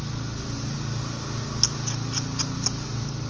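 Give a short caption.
Steady low mechanical hum of a motor running.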